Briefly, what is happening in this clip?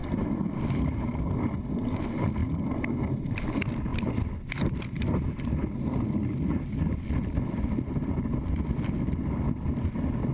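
Steady rush of water and wind on a wakeboard-mounted camera as the board planes across the lake.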